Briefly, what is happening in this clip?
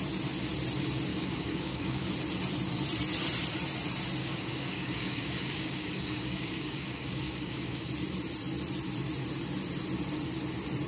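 Chicken pieces sizzling and bubbling in their juices in a stainless steel frying pan, a steady hiss over a steady low mechanical hum.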